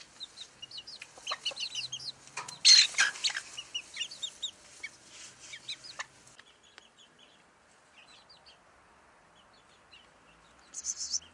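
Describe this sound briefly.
Domestic chickens clucking as they forage, with many short high chirps scattered through.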